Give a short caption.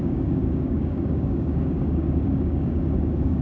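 Boeing 737-800 cabin noise in flight: a loud, steady low drone of engines and airflow with no change in pitch.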